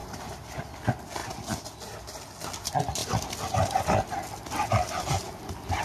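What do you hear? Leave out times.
A dog running and spinning on grass and fallen leaves: irregular thuds and scuffs of its paws.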